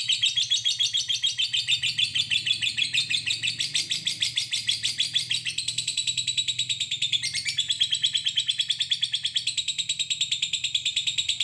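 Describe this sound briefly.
Fischer's lovebird singing a long 'ngekek': a rapid, unbroken chattering trill of high, shrill notes.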